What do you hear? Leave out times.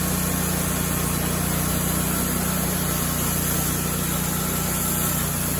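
Wood-Mizer LT30 Hydraulic band sawmill running steadily, its engine humming at an even pitch as the head feeds the band blade through a black cherry log, sawing off a slab.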